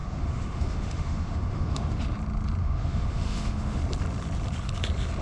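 Steady low rumble of wind on the microphone over open ice, with a few faint small clicks as a minnow head is threaded onto a jigging spoon.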